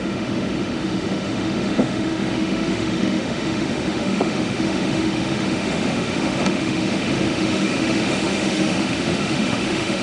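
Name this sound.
glider wind noise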